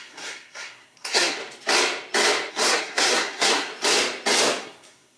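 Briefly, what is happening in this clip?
A run of sharp knocks at the wheel hub of a Bauer shop vac being fitted onto its axle.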